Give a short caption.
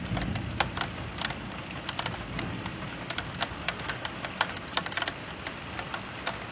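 Thunderstorm rain, with many drops tapping sharply close to the microphone.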